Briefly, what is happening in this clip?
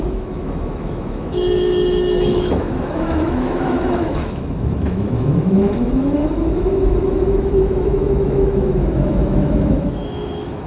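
Tatra T3M tram.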